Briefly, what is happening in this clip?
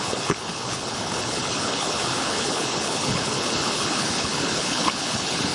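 Steady rush of a waterfall and the cascading river below it, a continuous hiss of falling water.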